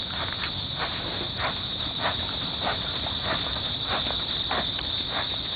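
Hoofbeats of a ridden racehorse on a dirt training track, soft thuds about twice a second, over a steady high chirring of insects.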